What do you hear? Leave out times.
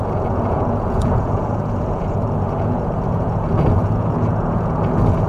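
Cadillac CTS-V's V8 engine drone and tyre and road noise at steady highway cruising speed, heard from inside the car, with a few short thumps from the road.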